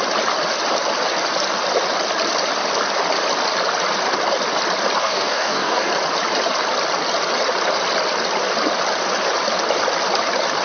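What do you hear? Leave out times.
Water babbling and rushing steadily over rocks, an even, unbroken flow with no changes.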